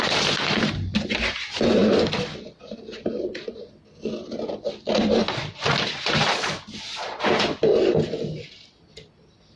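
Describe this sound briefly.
Scissors cutting along a drawn outline in a sheet of pattern paper.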